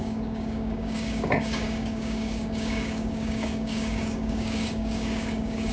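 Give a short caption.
A steady low hum runs throughout.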